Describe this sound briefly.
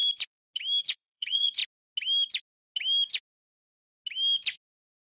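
Prenjak (prinia) calling.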